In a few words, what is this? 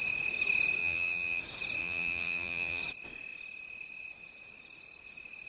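cricket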